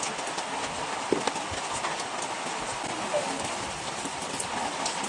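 Clear protective plastic film being peeled off a helmet's shell and visor, crinkling and crackling in irregular small clicks.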